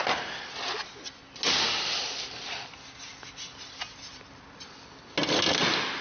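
Handling noise as a glass panel is slid out of its cardboard packaging: a few light clicks, a sharp knock about one and a half seconds in followed by a rubbing slide, then a louder scraping rub of glass against cardboard near the end.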